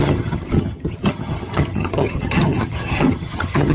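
Cardboard box being opened by hand: its flaps are pulled back and the contents are shifted and handled, giving irregular knocks, scrapes and rustles of cardboard.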